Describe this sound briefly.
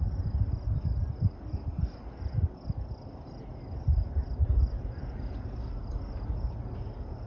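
Crickets chirping in a steady pulsing trill, over an irregular low rumble.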